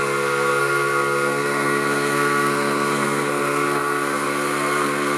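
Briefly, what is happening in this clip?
A 30-horsepower outboard motor pulling a water-skier at high throttle.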